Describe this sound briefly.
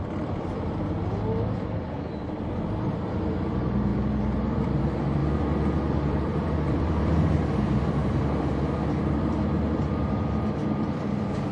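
Caterpillar C-9 ACERT diesel engine of a 2004 Neoplan AN459 articulated transit bus, heard on board while the bus is driving.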